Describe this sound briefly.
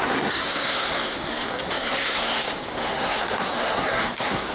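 Gloved hands mixing green onions into wet chili-pepper seasoning in a glass bowl.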